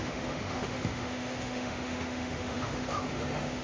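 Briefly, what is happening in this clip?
Open-air match ambience: faint, indistinct distant voices of players and onlookers over a steady low hum.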